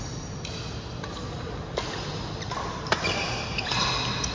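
Badminton rackets striking shuttlecocks with sharp pops, the loudest about three seconds in, with sports shoes squeaking on the court floor over the hall's background noise.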